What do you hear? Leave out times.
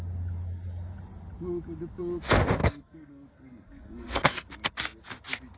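Car cabin road and engine rumble while riding along.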